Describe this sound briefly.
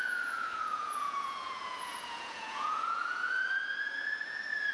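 Fire engine siren on wail.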